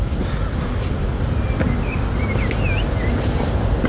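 A few faint bird chirps, short curling whistled notes around the middle, over a steady low outdoor rumble.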